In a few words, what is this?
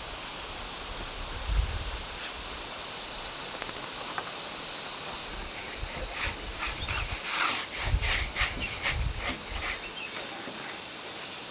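wood rubbing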